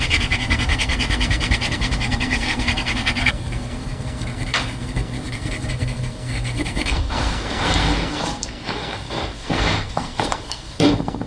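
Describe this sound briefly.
Coloured pencil scratching and rubbing on watercolour paper in many quick, short shading strokes.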